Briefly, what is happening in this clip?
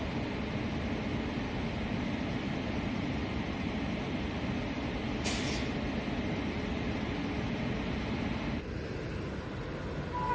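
Express train coaches rolling past at speed, a steady rumble of wheels on rail.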